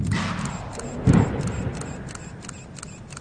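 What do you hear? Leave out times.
Underwater rock-plug blast.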